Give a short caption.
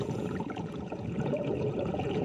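Scuba regulator breathing underwater.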